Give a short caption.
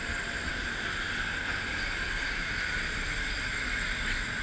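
Jet engine running steadily: a constant turbine whine over a low rumble.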